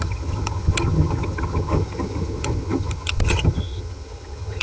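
Handling bumps and knocks in a small aluminium boat, with a low rumble from about a second in. Two sharp, loud knocks come about three and a half seconds in, and scattered clicks run throughout.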